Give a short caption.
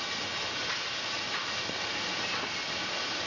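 Steady, loud hiss of factory-floor machinery noise with faint steady tones running through it.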